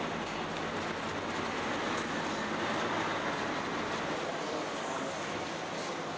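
A large coach bus's engine running steadily at the kerb, mixed with general traffic hum, with a short hiss right at the start.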